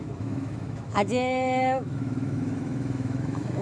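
A motor vehicle engine running steadily close by, with one loud, flat-pitched horn blast lasting under a second about a second in.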